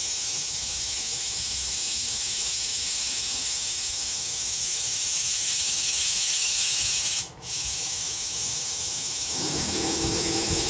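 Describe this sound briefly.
Bridgeport milling machine drilling into a metal block, with a steady loud hiss from the running spindle and cut.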